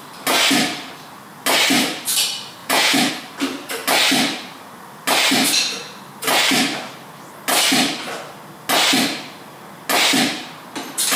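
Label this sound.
vacuum lifter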